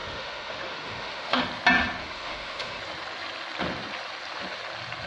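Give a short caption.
Potato chunks frying in oil with spices and tomato in a pot, a steady sizzle throughout.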